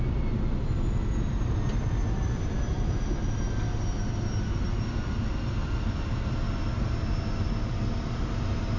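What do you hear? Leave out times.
Seaplane's engine and propeller running steadily with a loud, deep drone.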